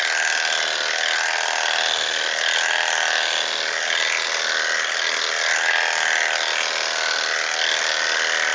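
Electric dog-grooming clippers running steadily, the blade shaving through a standard poodle's curly coat. This is the rough pre-clip shavedown done before bathing.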